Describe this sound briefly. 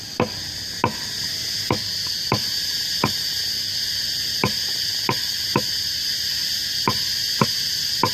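Machete blade chopping small fish on a round wooden chopping block.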